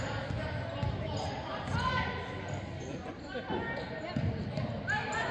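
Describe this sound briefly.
Basketball being dribbled on a hardwood gym floor.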